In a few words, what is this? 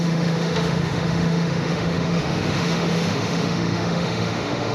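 engine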